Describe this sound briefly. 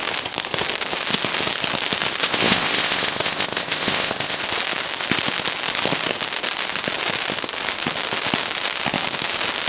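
Consumer fireworks, a fountain battery and a whole set of bundled Roman candles lit at once: first a rushing, rising hiss.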